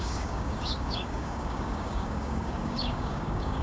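Wind rumbling steadily on the microphone, with a few short, high bird chirps over it, about half a second in and again near the end.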